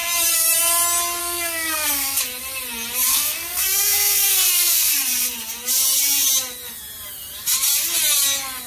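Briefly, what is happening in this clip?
Small handheld electric cutting tool cutting off a lip of a C5 Corvette's front fender panel; its motor pitch drops again and again as the tool bites under load and climbs back as it frees.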